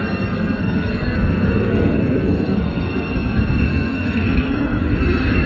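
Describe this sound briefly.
Two F-16 fighter jets' F100 turbofan engines running at low power as they taxi: a steady rumble with a constant high whine over it.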